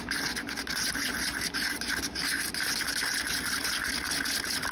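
Thick water-based Resincrete mix being stirred in a cup just after pigment powder was added: a steady scraping and rubbing against the cup, with many small clicks, until it stops abruptly.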